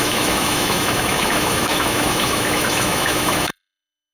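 Aquarium water trickling and splashing steadily, with scattered small droplet ticks. A sharp click comes a little over three and a half seconds in, and the sound cuts off to silence.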